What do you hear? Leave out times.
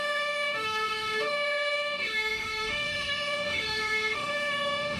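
German two-tone emergency-vehicle sirens (Martinshorn) on fire and rescue vehicles responding.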